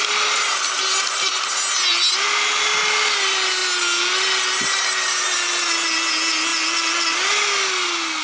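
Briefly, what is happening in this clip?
Handheld rotary tool with a small abrasive sanding bit grinding over carved wood: a steady high motor whine that dips and wavers slightly as the bit bears on the wood, over a rough sanding hiss.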